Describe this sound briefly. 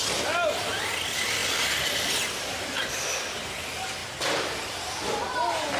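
Several nitro-powered 1/8-scale RC buggy engines revving up and down as the buggies lap the track.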